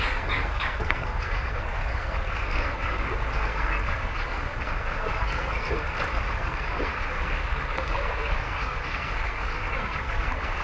Utena, Lithuania, evening in the park - evening in the park